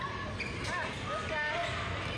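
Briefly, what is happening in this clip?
Game sounds of a basketball court in a gym: a basketball bouncing on the hardwood floor.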